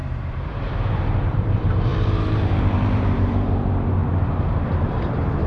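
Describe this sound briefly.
Heavy diesel tractor-trailers driving past on the road, engine pitch rising as they pull away and accelerate.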